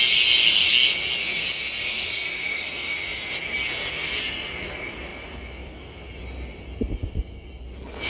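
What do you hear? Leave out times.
A loud, high-pitched buzzing hiss in two long stretches, each cutting in and out abruptly, over a faint low rumble.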